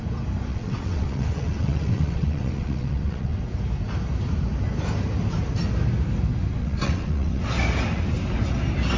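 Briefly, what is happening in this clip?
Freight train of loaded covered hopper cars rolling past: a steady low rumble of steel wheels on rail.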